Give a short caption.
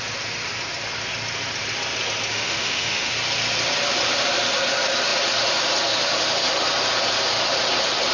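Aster S2 live-steam model of the Pennsylvania Railroad steam-turbine locomotive running on garden track, a steady hiss of steam with no chuffing.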